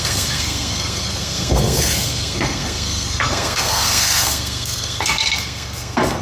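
Steady machinery hum of a spinning-mill hall, with a handful of short metal clicks and knocks from hand work on the base of a ring spinning frame being installed.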